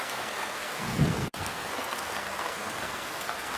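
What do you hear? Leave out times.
Chicken legs simmering in sauce in a pan, a steady sizzling and bubbling.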